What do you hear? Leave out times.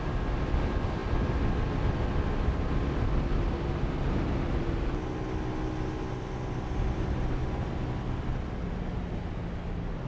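Hyosung 250cc V-twin motorcycle engine running steadily at highway cruising speed, heard from a bike-mounted camera under heavy wind rush.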